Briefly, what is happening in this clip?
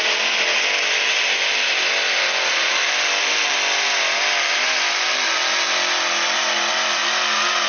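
Multiple supercharged engines of a modified pulling tractor at full throttle under load, the pitch wavering as the tractor digs down the track.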